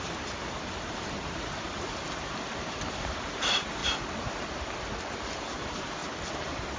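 Steady rush of a flowing stream, with two short metallic clinks about three and a half seconds in, as food is taken off a small metal charcoal grill.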